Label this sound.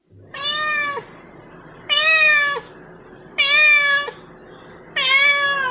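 cat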